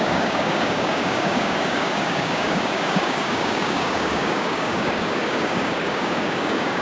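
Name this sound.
stream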